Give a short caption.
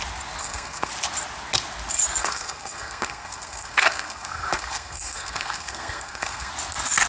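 Footsteps climbing stone steps.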